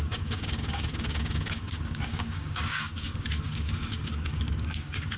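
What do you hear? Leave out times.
A blade slicing and prying at the lip of an old glued pipe fitting in a toilet's sewer outlet: irregular small clicks and scrapes over a steady low hum.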